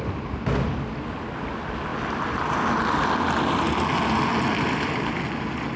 Soundscapes > Urban
voice 14-11-2025 10 car
vehicle, Car, CarInTampere